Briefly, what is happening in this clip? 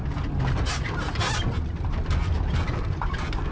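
Motorhome driving on a rough road, heard from inside the cab: a steady low engine and road rumble with frequent short rattles and knocks.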